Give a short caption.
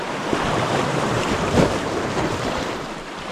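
Small waves washing over rocks at the water's edge, with wind on the microphone. The wash swells and eases.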